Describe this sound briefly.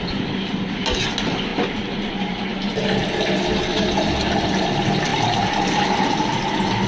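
Steel spatula clinking and scraping against an iron kadai as cooked upma is stirred, over a steady hiss and low hum.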